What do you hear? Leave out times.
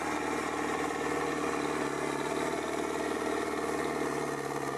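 Belarus tractor's diesel engine running steadily, without revving, as the tractor creeps forward through soft, muddy ground pulling a loaded cassava trailer.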